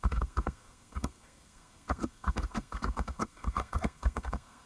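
Typing on a computer keyboard: a few key clicks about half a second in, then a faster run of keystrokes that stops shortly before the end.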